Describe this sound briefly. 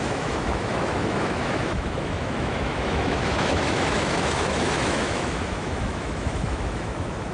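Ocean surf breaking over rocks and washing up a sandy beach.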